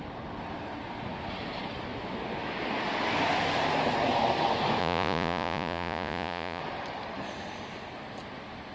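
A vehicle passing by: its noise builds to a peak about three and a half to four and a half seconds in, with a low engine hum underneath, then fades away.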